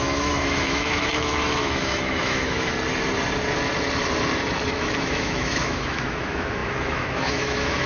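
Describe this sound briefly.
A steady motor-like drone whose pitch wavers slightly, over a hiss.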